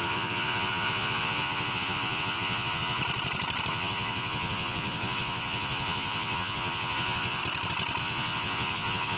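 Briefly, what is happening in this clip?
8 HP single-cylinder diesel water-pump engine running steadily at speed, its rapid even firing beat unbroken, while the pump's outlet pours a heavy stream of water onto the ground.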